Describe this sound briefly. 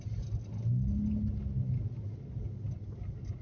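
A Toyota Camry heard from inside the cabin while driving on a snowy road: a steady low engine drone and road rumble.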